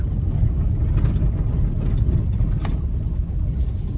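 A vehicle driving slowly on a gravel road, heard from inside the cab: a steady low rumble of engine and tyres on gravel, with a couple of faint clicks.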